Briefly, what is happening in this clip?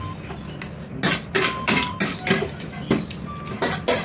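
Metal forks clinking and scraping against ceramic plates while noodles are eaten: a string of sharp, irregular clicks, with a few short squeaks from the scraping.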